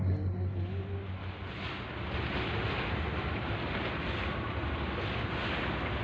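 Low, steady hum of a ship's engine. About one and a half seconds in it gives way to a steady rush of wind on the microphone over the low rumble of a vessel's engine.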